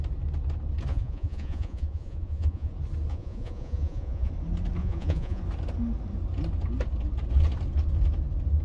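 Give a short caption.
Motorhome driving on the road: a steady low rumble of engine and tyres.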